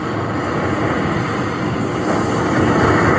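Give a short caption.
Small waves washing onto a pebble shore.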